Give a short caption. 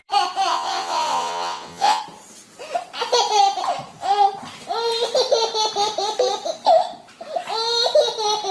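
A baby laughing hard in a string of laughs, with short breaks between them.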